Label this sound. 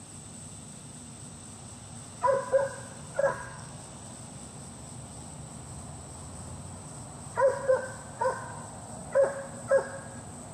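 dog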